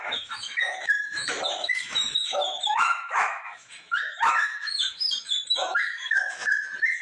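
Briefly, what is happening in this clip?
Belgian Malinois barking and yipping almost without pause.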